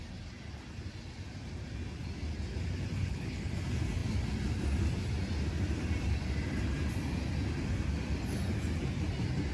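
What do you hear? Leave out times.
Diesel locomotive horn sounding several tones together over the engine's steady hum.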